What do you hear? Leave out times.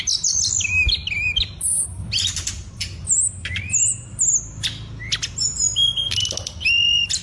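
A caged brown-chested jungle flycatcher (sikatan rimba dada coklat) singing almost without pause: a rapid, varied run of high whistled phrases and trills, broken by a few short gaps.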